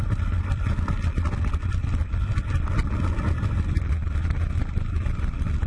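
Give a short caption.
Mercedes-Benz Viano van driving along a rough dirt track, heard from inside the cab: a steady, deep rumble of engine and wheels over the ground.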